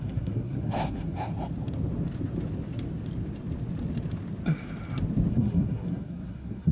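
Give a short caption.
Thunder rumbling continuously over steady rain.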